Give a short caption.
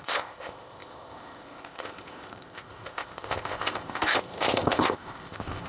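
Hard plastic clicks and clacks from an X-Shot toy foam-dart blaster being handled and worked close to the microphone. They come in bunches.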